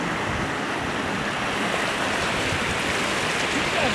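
Shallow rocky mountain stream running over stones: a steady, continuous rush of water.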